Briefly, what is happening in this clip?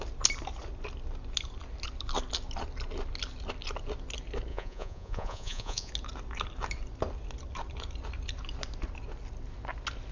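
Close-up crunching and chewing of crispy lechon kawali (deep-fried pork belly).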